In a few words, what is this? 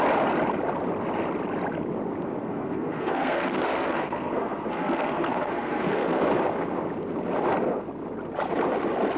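ocean waves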